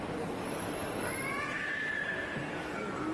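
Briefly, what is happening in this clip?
A train running over the railway viaduct overhead: a loud, steady rumble.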